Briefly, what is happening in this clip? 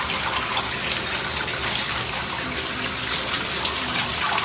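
Water running steadily from a handheld shower head, spraying over a wet dog and splashing into a bathtub.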